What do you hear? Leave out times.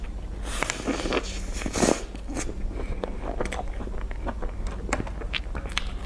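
Close-miked eating sounds: biting into and chewing a soft, crumb-coated cream bun.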